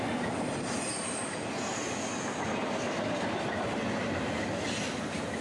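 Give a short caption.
Long freight train of double-stack intermodal container cars rolling past: a steady loud rumble and clatter of steel wheels on rail, with a few brief high-pitched wheel squeals.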